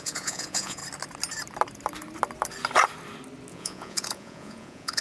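Screwdriver work on a metal pump in fast-forward: scattered quick metal clicks and clinks, the sharpest about two and a half seconds in, over a faint wavering hum.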